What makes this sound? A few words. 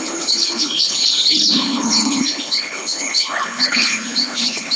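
guira cuckoo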